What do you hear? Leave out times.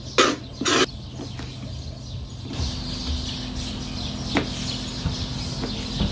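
Kitchen knife cutting a red chili pepper on a plastic cutting board.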